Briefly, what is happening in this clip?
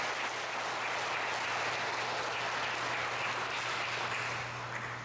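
A congregation applauding steadily.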